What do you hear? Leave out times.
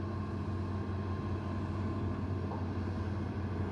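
Diesel engines of hydraulic excavators running steadily as they dig, with a few short sharp knocks.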